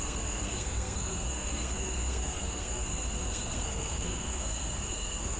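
Steady background noise: a low rumble under a constant high-pitched whine, with a faint tone pulsing a few times a second above it.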